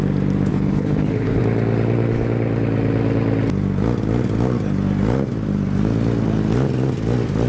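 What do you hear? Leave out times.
Nissan R32 Skyline GT-R's RB26 twin-turbo straight-six running as the car pulls away at low speed.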